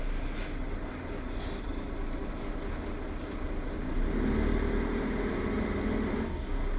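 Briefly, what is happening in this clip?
Mercedes-Benz Citaro Facelift city bus's engine running with a steady low rumble, with a few sharp clicks and rattles.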